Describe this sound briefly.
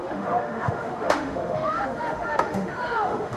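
Overlapping indistinct voices of spectators and players chattering and calling out across the soccer field.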